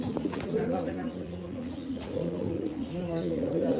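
Domestic pigeons cooing over and over in a wire cage, with two sharp clicks, about half a second in and again past two seconds.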